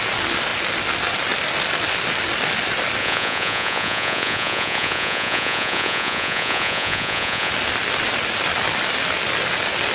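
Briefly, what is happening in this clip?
Steady rain falling, an even hiss of drops that holds unchanged throughout.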